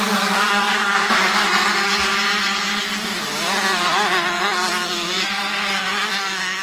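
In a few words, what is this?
motorcycle engine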